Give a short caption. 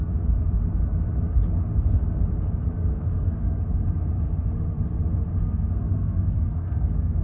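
Steady low cabin rumble inside an Airbus A380-841 taxiing after landing, with faint steady tones above the rumble.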